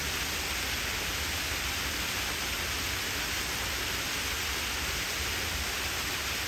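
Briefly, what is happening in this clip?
A small terraced ribbon waterfall, about 10 m high, splashing down a rock face: a steady, even rush of falling water, brightest in the higher pitches, with a faint low rumble beneath.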